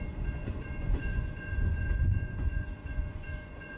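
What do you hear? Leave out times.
SSR diesel locomotives T386 and P18 running past hauling an unpowered Comeng electric train.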